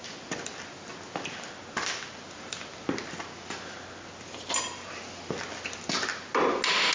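Hammer tapping a rear brake caliper down into place over the new pads. A few light scattered knocks come first, then about two-thirds in a quick run of sharp metallic taps, roughly four a second, over a loud rushing noise.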